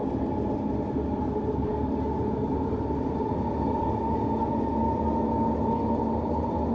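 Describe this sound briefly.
Interior running noise of a 1984 UTDC Mark I SkyTrain car in motion, driven by linear induction motors.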